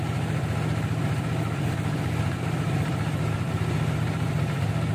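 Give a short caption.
Band sawmill running steadily, a continuous low mechanical drone from its drive and blade.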